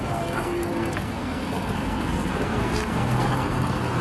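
Road traffic rumbling past, with voices chattering in the background; a steady low engine hum comes in near the end.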